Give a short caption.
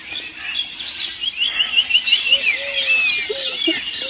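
Outdoor birdsong.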